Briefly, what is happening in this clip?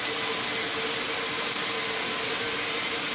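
Steady machinery noise with a constant hum and several high-pitched whines that dip in pitch and recover a few times.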